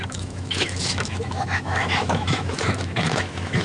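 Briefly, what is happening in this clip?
A small dog wedged through a gap under a wooden fence, scrabbling and scraping with its claws on concrete and against the boards in short, irregular bursts as it strains to reach a mouse.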